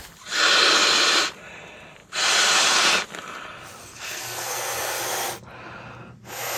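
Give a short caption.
Breaths blown by mouth into the valve of an inflatable sleeping pad.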